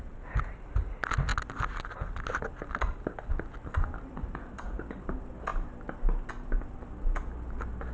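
Handling noise of a phone held close: irregular clicks, taps and rubbing on the microphone as it is moved about, with a low rumble underneath.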